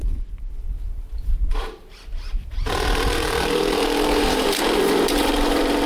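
A power tool's motor starts about three seconds in and runs steadily, with two sharp clicks partway through.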